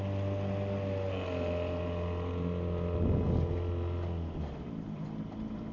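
1995 Johnson 4 hp two-stroke outboard motor running under way, its pitch stepping up slightly about one and a half seconds in. A brief loud rush of noise comes about three seconds in, and just after four and a half seconds the motor drops to a lower, quieter running.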